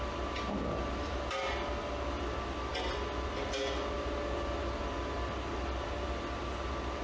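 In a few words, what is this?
hand tool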